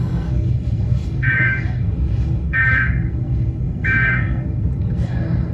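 Emergency Alert System end-of-message data signal played through a television speaker: three short buzzy bursts about a second apart, marking the close of the alert, over a low steady hum.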